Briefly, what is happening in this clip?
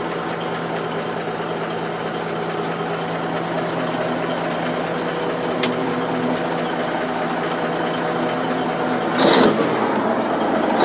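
Ford LTL truck's diesel engine idling steadily.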